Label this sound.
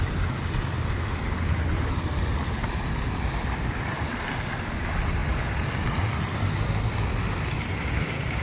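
wind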